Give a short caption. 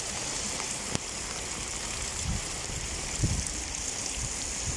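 Rain falling on wet, flooded ground: a faint steady hiss, with a few soft low thumps.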